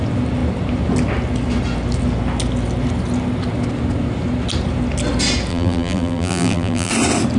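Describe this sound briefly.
A person eating fresh buckwheat noodles: soft slurping and chewing.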